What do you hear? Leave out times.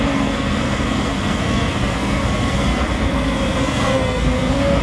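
SANY crawler excavator's diesel engine running steadily under working load as it digs crushed stone and swings its boom.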